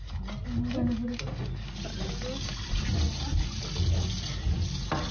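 Pepper mill grinding pepper: scattered crunching clicks at first, then a steady grinding hiss, with a couple of sharp knocks near the end.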